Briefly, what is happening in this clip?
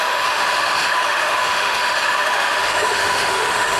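Benchtop metal lathe: a few clicks.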